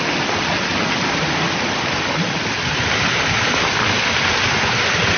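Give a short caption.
Steady rush of a shallow mountain stream running over rocks, together with water spilling over a small concrete weir into a pool.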